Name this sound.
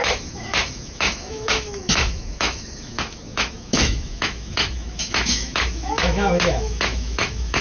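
hammer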